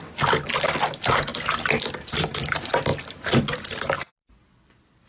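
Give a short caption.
Slime being squeezed and pressed by hand: rapid wet clicks and crackling pops in two long runs.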